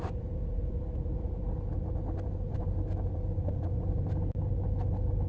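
Pencil strokes scratching lightly on sketchbook paper, heard as faint scattered ticks over a steady low hum with a thin steady whine.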